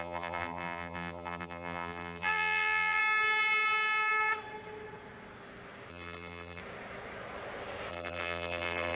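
High-speed electric trains running by with a steady rushing noise. About two seconds in, a train horn sounds one loud steady note for about two seconds and cuts off suddenly. Then another train's noise grows louder as it approaches, with a falling whine near the end as it passes.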